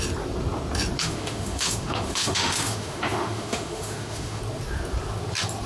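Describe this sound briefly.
Vegetables being cut on a boti, a curved fixed blade: scattered short, crisp cutting clicks, about eight in all, over a steady low hum.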